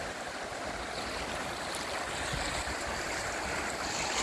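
Steady rush and wash of swirling tidal water along a small sailing yacht's hull, with wind rumbling on the microphone.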